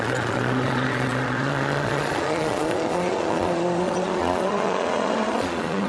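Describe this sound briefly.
Heavily tuned, turbocharged Volvo 850 T5R five-cylinder engine heard from inside the cabin under hard driving. Its note rises and falls as the throttle is worked.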